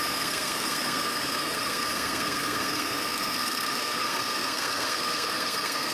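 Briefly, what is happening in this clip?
Geared-head manual lathe running, drilling into a chucked part. It starts as a quieter steady hum.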